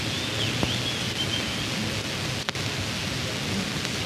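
Steady hiss and crackle from the soundtrack of a 1933 British Pathé newsreel, with no voices standing out. There is a single click about a second in and a brief dropout near three seconds.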